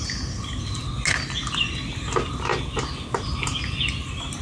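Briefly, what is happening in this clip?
A puppy eating from a stainless steel bowl: faint scattered sharp clicks and crunches as it chews and its mouth knocks the metal bowl.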